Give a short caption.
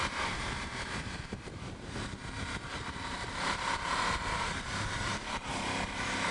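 Yamaha Super Ténéré 1200's parallel-twin engine running under way, heard on board over a steady rush of air.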